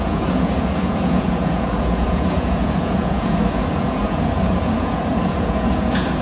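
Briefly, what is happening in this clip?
Steady low drone of running machinery and ventilation, unchanging throughout, with a few small isolated clicks from hand work on the wiring.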